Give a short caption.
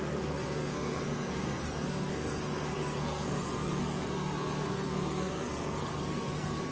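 Sawmill engine running steadily while its new hydraulic feed is tested.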